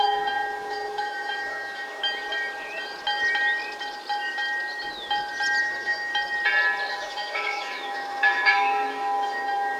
Stalos, Crete, soundscape with churchbells
Stalos, Greece, 8 May, ~10:00